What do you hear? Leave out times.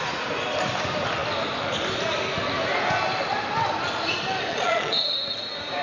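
Gymnasium sound during a basketball game: many voices from players and spectators echoing in the hall, with the thumps of a basketball bouncing on the hardwood court.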